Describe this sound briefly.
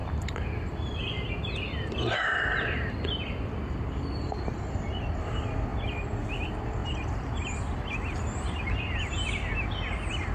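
Backyard birds chirping and singing in the trees: many short calls, repeated throughout, over a steady low background rumble.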